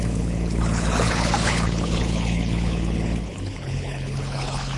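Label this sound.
ocean waves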